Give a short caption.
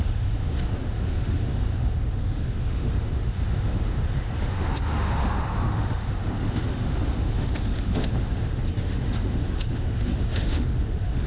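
Wind rumbling on the microphone of a camera riding on a moving bicycle.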